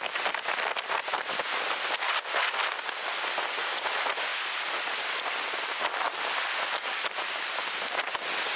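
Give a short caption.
Rain and strong storm wind hitting the microphone.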